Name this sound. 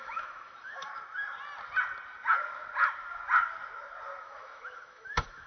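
dogs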